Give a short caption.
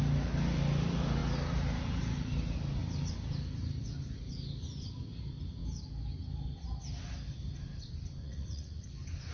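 Outdoor ambience: small birds chirping repeatedly, short high calls, over a steady low rumble.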